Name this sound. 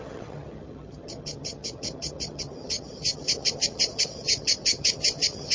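insect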